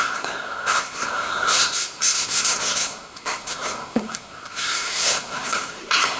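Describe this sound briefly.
Felt-tip marker rubbing and scratching across a paper plate as stripes are coloured in, in short, irregular strokes.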